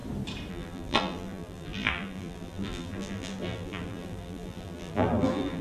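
Pool cue striking the cue ball in a sharp, crisp click, then about a second later the cue ball clacking into an object ball, followed by a few faint clicks of balls rolling against the cushions. Near the end comes a louder, rougher noise lasting about half a second.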